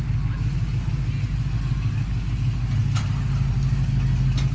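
Old pickup trucks rolling slowly past on a wet road: a steady low engine drone over a hiss of tyres on wet pavement. Two short, sharp clicks come about three seconds and four and a half seconds in.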